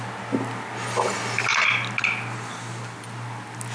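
A steady low electrical hum under room tone, with a few faint light clicks about a second and two seconds in.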